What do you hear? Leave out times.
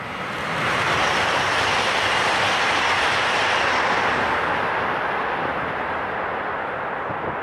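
E3 series 2000 Shinkansen train passing at reduced speed.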